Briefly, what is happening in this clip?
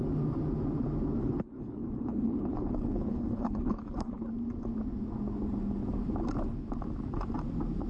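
Steady rumble of wind and tyre noise from a bicycle being ridden, with scattered short clicks and rattles.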